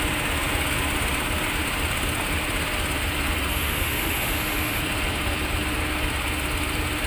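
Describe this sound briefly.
Heavy diesel machinery running with a steady low rumble: a loaded logging truck and a crawler excavator.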